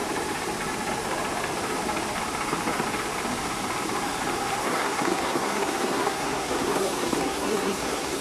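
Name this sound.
steam locomotive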